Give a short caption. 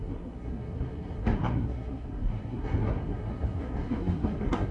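Freight train of container flat wagons, some loaded and some empty, rolling past: a steady rumble of steel wheels on rail with a few sharp clanks.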